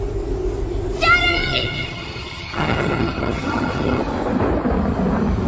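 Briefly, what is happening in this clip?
Thunder rumbling low.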